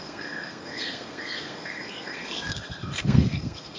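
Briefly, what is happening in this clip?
Small clicks and taps of metal cartridge shells and lead pellets being handled and set down while pellets are loaded into the shells.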